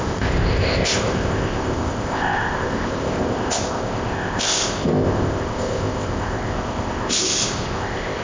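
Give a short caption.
Short bursts of compressed-air hiss, about nine spread through the stretch, as the pneumatic grippers and valves of a robot-loaded CNC lathe cell actuate, over a steady machine hum with a faint constant tone.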